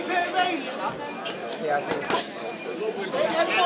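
Spectators and corner-men shouting and chattering in a hall during an amateur boxing bout, with a couple of sharp knocks about one and two seconds in.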